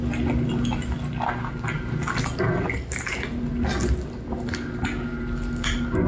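Close-up chewing of a mouthful of cheesy penne pasta: soft, wet mouth sounds. In the second half, a few light clicks and scrapes as a plastic fork digs into the pasta in the pan, then a louder burst near the end.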